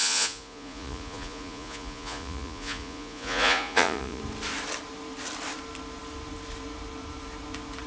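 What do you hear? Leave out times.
MIG welding arc on steel tube, crackling steadily.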